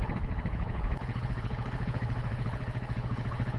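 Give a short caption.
Single-cylinder engine of a Husqvarna TR650 Terra enduro motorcycle running as it rides down a rough gravel mountain track, with a steady rapid pulsing.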